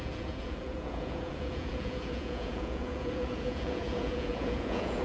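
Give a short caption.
New York City Subway train running through a station.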